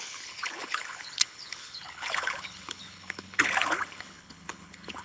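Light splashing and lapping of water around a belly boat, with scattered small clicks and knocks of handled tackle; a faint low hum comes in about one and a half seconds in.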